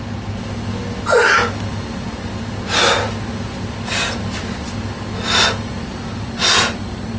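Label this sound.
breathing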